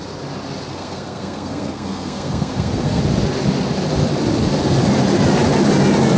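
A motorcycle and a farm tractor running slowly close behind one another, their engines a low rumble that grows steadily louder as they approach and is loudest near the end.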